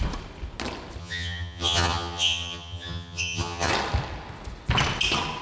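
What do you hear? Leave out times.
A long squash rally.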